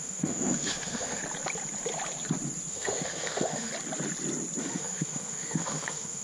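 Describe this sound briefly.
Kayak paddling: irregular paddle strokes splashing and dripping in the water, with a few sharp knocks of the paddle against the plastic hull.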